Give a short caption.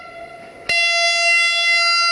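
Siemens Desiro VT642 diesel multiple unit's horn sounding.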